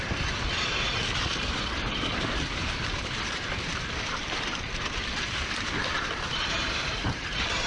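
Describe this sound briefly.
Mountain bike riding over a trail: a steady rumble and rattle of the tyres and frame.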